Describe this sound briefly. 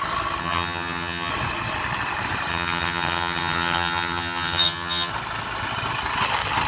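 Diesel engine of a JCB 3DX backhoe loader running as the machine works.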